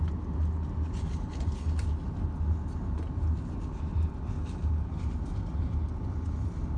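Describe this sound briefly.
Pickup truck driving slowly, a steady low engine and tyre rumble heard from inside the cab.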